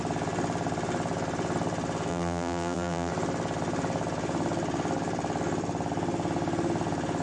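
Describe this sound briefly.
Old 8 hp diesel engine running steadily, driving a rice mill's huller.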